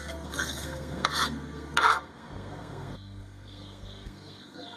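Kitchen knife chopping and scraping chopped spring onions on a wooden cutting board: a few sharp strikes in the first two seconds, the loudest about two seconds in, then quieter.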